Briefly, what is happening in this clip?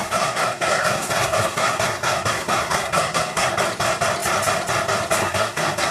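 Large model showman's steam engine running.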